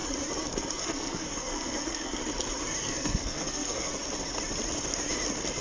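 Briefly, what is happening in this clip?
Sur-Ron electric dirt bike riding over a snowy trail: a steady high motor whine over a rush of wind and tyre noise.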